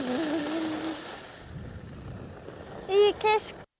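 Skis hiss over packed snow for the first second and a half, under a voice holding a short, wavering sung note. Near the end come two short, loud whoops.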